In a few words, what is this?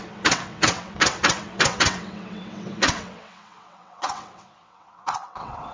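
nail gun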